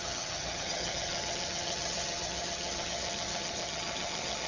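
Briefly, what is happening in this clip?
Nissan Y51 Cima Hybrid's 3.5-litre V6 idling steadily, heard with the hood open.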